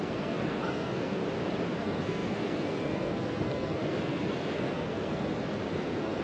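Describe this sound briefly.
Steady rushing of a river running high after recent rain.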